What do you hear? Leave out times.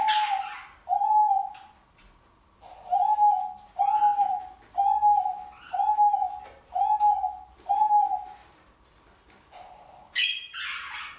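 Male diamond dove's courtship display cooing.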